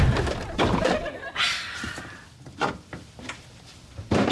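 A refrigerator door being pulled open, with a few short knocks and clicks around it.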